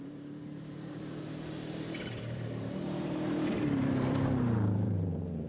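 Subaru Impreza rally car's flat-four engine at high revs on a gravel stage. It grows steadily louder as the car approaches, then drops in pitch as it passes close by about three and a half to four and a half seconds in, with gravel and tyre noise under it.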